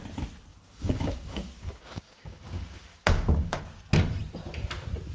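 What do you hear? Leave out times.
Irregular knocks, thuds and rubbing from a phone being handled and covered close to the microphone, with a door being worked at its handle and shut.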